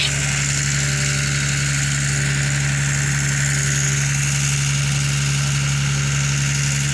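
A machine running steadily, giving an unchanging low drone with a hissy wash over it.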